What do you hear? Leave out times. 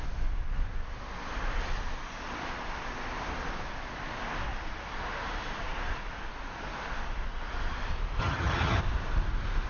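Gusty wind buffeting the microphone, a loud low rumble that swells and drops, with a rushing hiss over it.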